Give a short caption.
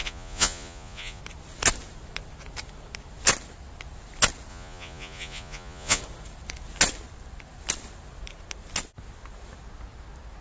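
A blade chopping into wood.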